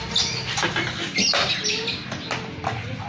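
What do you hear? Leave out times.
A flock of lovebirds chirping in quick, overlapping high calls.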